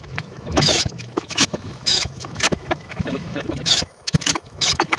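Short bursts from a cordless drill driving screws into a plywood cabinet carcass, among irregular knocks and taps.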